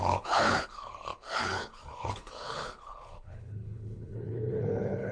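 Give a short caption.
Fishing cat growling.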